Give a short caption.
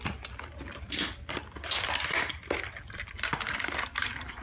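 Trading-card deck packaging being handled: a cardboard box and a foil-wrapped card pack crinkling and rustling.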